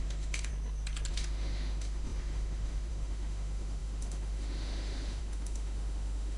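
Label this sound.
keyboard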